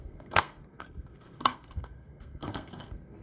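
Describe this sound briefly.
Plastic packaging crinkling and crackling in a series of sharp, irregular snaps as a bore snake is pulled out of its bag.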